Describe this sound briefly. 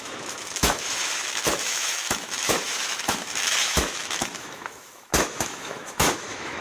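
Aerial fireworks going off: a quick, irregular string of sharp bangs from bursting shells.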